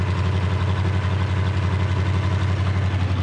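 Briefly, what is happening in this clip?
Chevrolet 350 small-block V8 in a 1982 Chevy half-ton pickup, running on its first start after being got going again.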